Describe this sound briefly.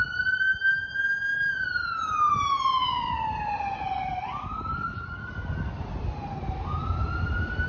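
Low rumble of street noise.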